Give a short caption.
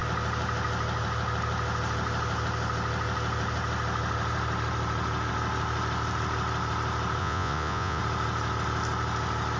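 Diesel engine of a Hitachi EX200 excavator idling steadily.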